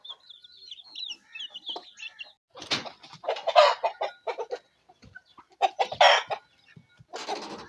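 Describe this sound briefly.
Chickens clucking.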